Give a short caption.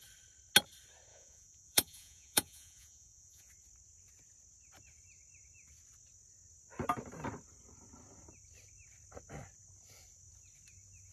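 Hammer blows on a metal rod being driven into hard, dry ground.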